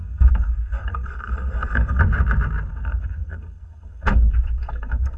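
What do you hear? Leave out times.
A Fluidesign single scull on the water: a constant low rumble against the deck-mounted camera, with water washing along the hull and scattered sharp knocks of oars and riggers.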